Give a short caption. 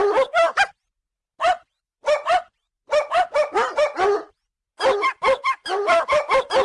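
Ringtone made of a dog's barks and yips, coming in quick runs separated by short breaks.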